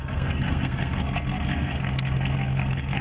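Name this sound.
car engine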